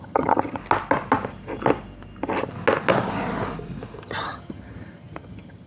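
Plastic Littlest Pet Shop figurines knocked against a hard tabletop in a quick series of light taps, as the figures are hopped along, followed by a soft rustle about two and a half seconds in.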